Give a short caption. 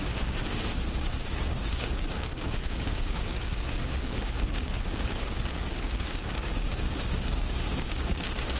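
Heavy rain pelting a moving car, heard from inside the cabin: a steady, dense hiss with the low rumble of the car on the wet road underneath.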